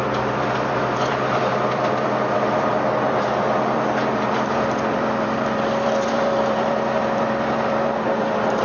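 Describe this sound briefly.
New Flyer D40LF transit bus's diesel engine running steadily.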